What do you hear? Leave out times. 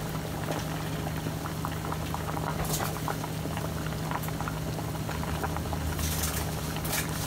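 Tofu soup at a rolling boil in a stainless steel stockpot.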